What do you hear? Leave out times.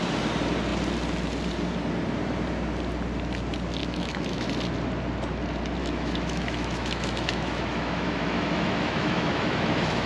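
Steady city street noise with traffic.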